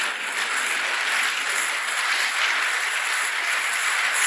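Lecture audience applauding steadily.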